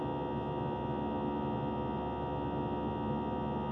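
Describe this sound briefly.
Airbus A320 jet engines at climb power heard from inside the cabin: a loud, steady drone carrying several held tones, with a slow, regular pulsing in the low hum.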